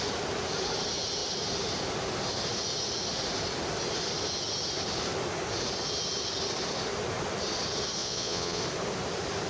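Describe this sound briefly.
Steady rushing of La Fortuna waterfall through the forest.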